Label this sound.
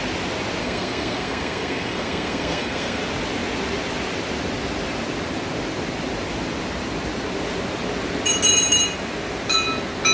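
river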